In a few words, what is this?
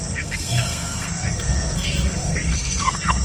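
turkey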